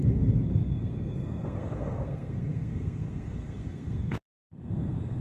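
A steady low rumble of background noise with no speech, dropping out abruptly to silence for a moment about four seconds in at an edit.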